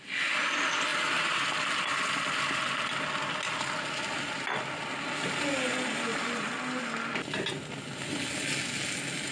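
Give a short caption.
Beaten egg sizzling in a hot, oiled square tamagoyaki pan.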